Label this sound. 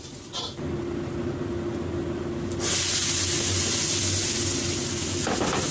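wok stir-fry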